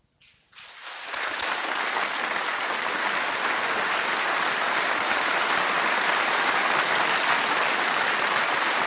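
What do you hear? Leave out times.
Live concert audience applauding.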